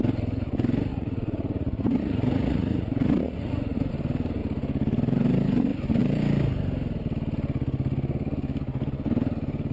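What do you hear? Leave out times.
KTM enduro dirt bike engine running under way, its pitch rising and falling as the throttle is opened and closed, with knocks and clatter from the bike riding over rough ground.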